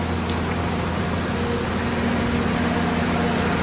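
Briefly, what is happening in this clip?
Steady rain hiss, with the low, steady hum of an idling engine underneath.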